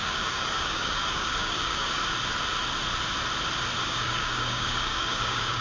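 Steady background hiss with no clear event; a faint low hum comes in about halfway through.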